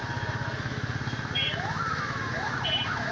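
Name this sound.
siren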